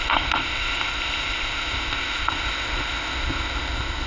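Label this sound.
camera handling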